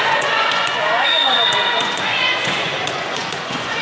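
A volleyball bounced several times on the hard court floor, sharp smacks amid the chatter of players and spectators.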